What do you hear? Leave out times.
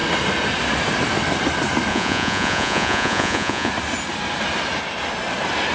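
Freight train of open gondola wagons and flatcars rolling past at speed, wheels clattering steadily over the rails.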